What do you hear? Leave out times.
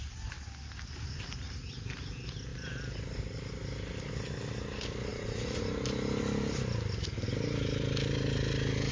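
A motorcycle approaches and passes close by.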